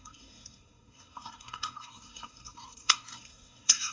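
A metal spoon stirring a wet corn salad in a glass jar: faint, wet, irregular clicks and scrapes, with two sharper clicks near the end.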